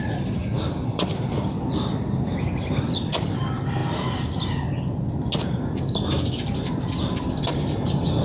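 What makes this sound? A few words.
rooster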